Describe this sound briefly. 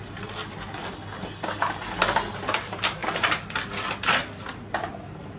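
Cardboard box being opened and a clear plastic clamshell tray slid out and put down on a table: a run of quick crackles and clicks.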